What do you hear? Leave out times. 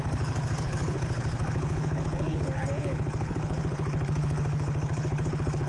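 Modified Predator 212 single-cylinder four-stroke engine on a mini bike, running loud under way, its pitch rising and falling several times with the throttle.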